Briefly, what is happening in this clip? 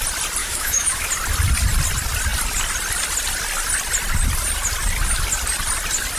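Outdoor ambience: a steady rushing hiss like running water, with thin, high bird calls scattered through.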